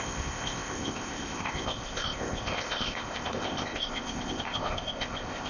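Steady high hiss of a patio misting system spraying, with a string of short high chirps and a few light clicks and knocks.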